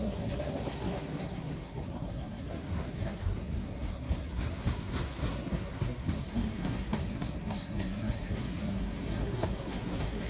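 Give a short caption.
Freight cars, covered hoppers and boxcars, rolling past at close range: a steady rumble of steel wheels on rail, with repeated clacking as the wheels cross rail joints.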